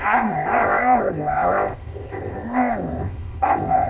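Husky barking and yowling in three loud runs of wavering, pitched calls: a short burst about a third of a second in, a shorter one past the middle, and another near the end. This is the dog's playful vocalizing during a tug game over a blanket.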